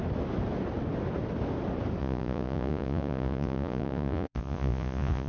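Gale-force blizzard wind blowing across the microphone: loud, steady wind noise, heaviest in the low end. It breaks off for an instant about four seconds in.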